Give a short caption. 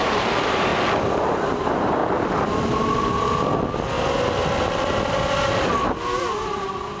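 Racing quadcopter's four 1806 2300kV brushless motors spinning 6-inch carbon propellers: a buzzing whine that holds fairly steady and bends up and down in pitch with throttle changes, over wind rushing past the onboard microphone.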